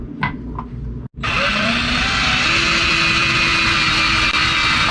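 Electric drill boring a hole into a pine lure blank: the motor spins up with a short rise in pitch, then runs steadily for about four seconds and stops abruptly. A single click comes just before it starts.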